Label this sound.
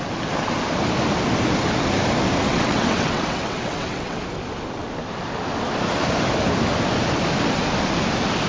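sea waves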